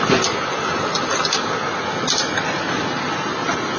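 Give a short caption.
Irregular sharp clicks and knocks as a Boston Dynamics hydraulic quadruped robot steps across loose concrete cinder blocks, its feet striking and shifting the blocks, over a steady hiss and faint whine.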